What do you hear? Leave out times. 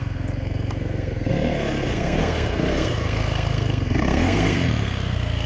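Motocross dirt bike engine running and revved in several short bursts, its pitch rising and falling, as the bike is hopped up and over a fallen log.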